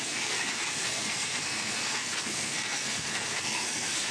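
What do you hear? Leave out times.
Automatic aerosol-can labeling machine running at production speed: a steady, dense clatter of metal aerosol cans rattling and knocking along the conveyor and through the star wheels.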